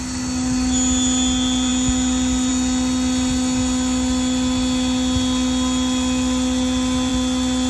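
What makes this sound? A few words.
CNC mill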